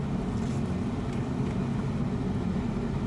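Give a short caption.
Ford F250's 7.3-litre turbo-diesel V8 heard from inside the cab while driving.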